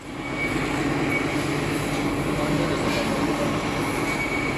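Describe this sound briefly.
Automatic vacuum cup sealing machine and its conveyor running with a steady mechanical hum.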